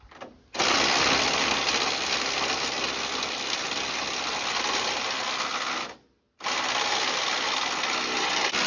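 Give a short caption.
Light clicks and handling noise.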